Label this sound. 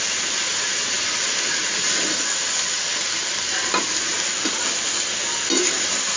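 frying food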